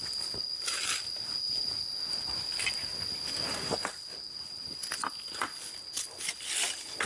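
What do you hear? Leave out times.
Footsteps crunching and crackling through forest floor litter.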